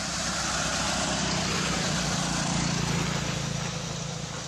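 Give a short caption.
A motorbike passing by on the road.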